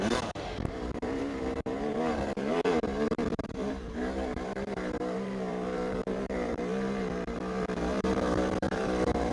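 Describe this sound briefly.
Yamaha YZ250 two-stroke single-cylinder dirt bike engine running under way, its pitch rising and falling as the throttle is worked.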